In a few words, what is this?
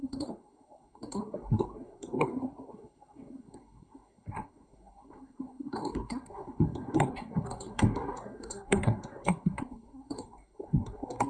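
computer mouse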